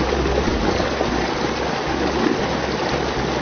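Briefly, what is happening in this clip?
Water running steadily in a shallow irrigation channel, an even rushing hiss with a low rumble underneath.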